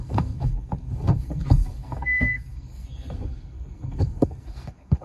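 Manual gear lever of a Hyundai Grand i10, fitted with a metal Sparco knob, being shifted through its gates: a run of clicks and knocks. One short beep sounds about two seconds in, over a steady low hum.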